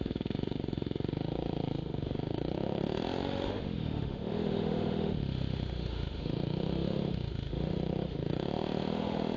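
Dirt bike engine pulling along a rough trail, the revs climbing and falling several times as the throttle is opened and shut, with short breaks in the sound between pulls.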